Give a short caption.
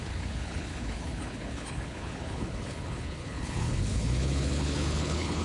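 Town street traffic: a steady rumble of engines.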